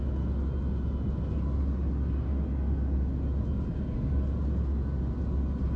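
Steady drone of the Lockheed WP-3D Orion's four Allison T56 turboprop engines in flight, heard from inside the cabin: a loud deep hum with a faint steady whine above it.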